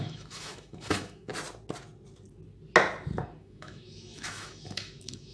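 Metal spoon scraping and tapping against a bowl and plate while spooning a dry powder: a series of short clinks and scrapes, the loudest a little after two and a half seconds in.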